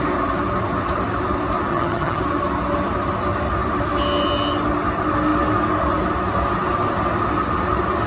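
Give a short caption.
Melbourne A2-class tram running along its track, heard from inside at the front of the tram: a steady rumble of wheels on rails and running gear.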